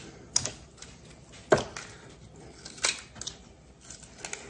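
Hands breaking a peeled onion quarter into its layers: a few short, crisp snaps, the loudest about one and a half seconds in.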